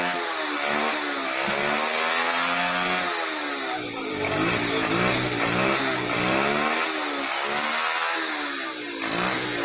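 Small single-cylinder motorcycle engine running and being revved over and over, its pitch rising and falling in long sweeps at first and then in quicker blips about twice a second.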